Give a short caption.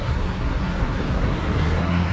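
Car driving through city traffic: steady engine and road noise, with the engine pitch shifting as the car speeds up and slows.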